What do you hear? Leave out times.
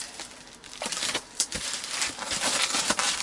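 Crinkling, crackling rustle of stiff winter clothing and cot bedding as a person moves and sits down.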